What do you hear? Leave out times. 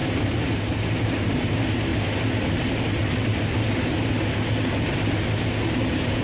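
New Holland TR88 combine running steadily while harvesting corn, heard from inside the cab: an even, loud drone of engine and threshing machinery with a strong deep hum.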